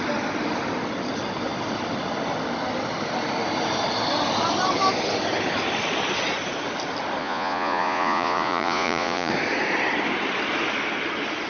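Tatra tram pair rolling in and slowing to a halt at a stop, its electric traction whine gliding in pitch over steady street and traffic noise.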